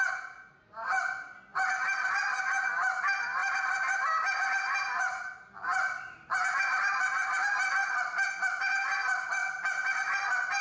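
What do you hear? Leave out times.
Goose call blown in a contest routine.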